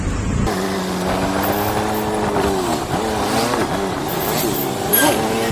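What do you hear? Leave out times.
Auto-rickshaw engine running in city traffic, heard from the passenger seat.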